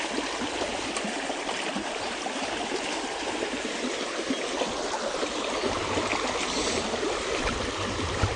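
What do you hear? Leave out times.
Creek water running steadily over rocks, close by.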